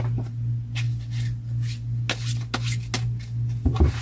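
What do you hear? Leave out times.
Tarot cards handled on a cloth-covered table: the deck is spread and slid about with soft swishes, and single cards are picked up and laid down with many light clicks and taps. A steady low hum runs underneath.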